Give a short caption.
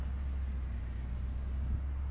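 A car driving, heard from inside the cabin: a steady low road and engine rumble that grows gradually louder.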